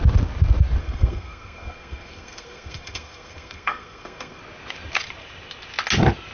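Low bumps of handling, then a few sharp clicks of a long lighter at a single-ring gas burner; near the end the burner lights with a sudden start and burns with a steady rushing noise.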